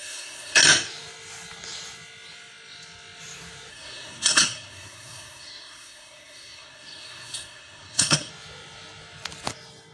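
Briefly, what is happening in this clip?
Spice jars and a spoon clinking and knocking against a steel platter as spices are added to chopped vegetables.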